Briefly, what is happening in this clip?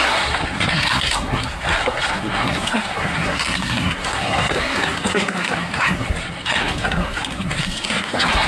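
Wind buffeting the microphone over sea water lapping against a small outrigger fishing boat, with scattered light clicks and knocks.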